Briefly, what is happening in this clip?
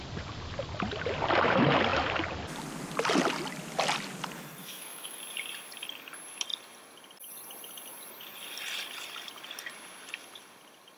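A hooked sea trout thrashing and splashing at the surface of a small stream close to the bank.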